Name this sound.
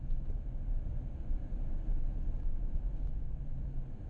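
car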